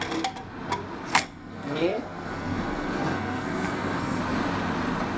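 Aluminium pressure cooker lid being fitted inside the rim and locked shut: a few light metal clicks, then one sharp metal clank about a second in. A steady background rush runs underneath throughout.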